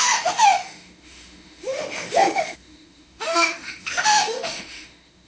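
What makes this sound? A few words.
baby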